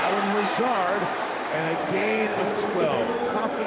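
Television football broadcast: a male commentator calling the play, heard quietly over steady crowd noise.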